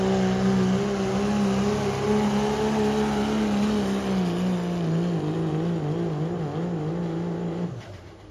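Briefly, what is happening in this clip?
Pro Street class diesel pickup truck at full throttle pulling a sled.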